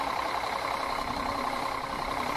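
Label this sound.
truck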